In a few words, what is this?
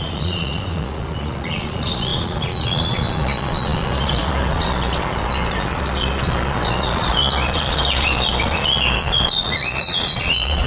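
birds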